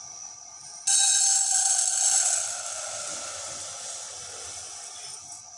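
Granulated sugar poured from a glass into an empty metal pot, the crystals hissing and pattering on the metal. It starts suddenly about a second in and trails off gradually as the glass empties.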